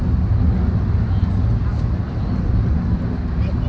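Outdoor ambience on a waterfront walkway: a steady low rumble, with faint, indistinct voices of people in the distance.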